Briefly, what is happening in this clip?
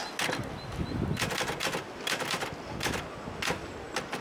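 Portable manual typewriter being typed on.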